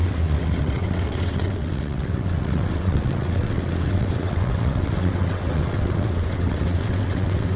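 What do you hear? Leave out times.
Tracked armoured vehicle on the move: its engine runs with a loud, steady low drone over a rattling clatter.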